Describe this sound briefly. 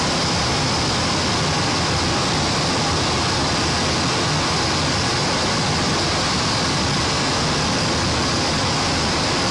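Single-engine propeller aircraft's engine and propeller running steadily, heard loud from inside the cockpit, with a steady high-pitched tone riding on top.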